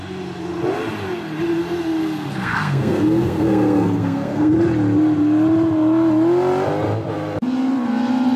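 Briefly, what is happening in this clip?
Rally car engines revving hard through a hairpin, one car after another. The pitch drops on the downshifts and climbs as each car accelerates out, and the sound jumps between separate passes.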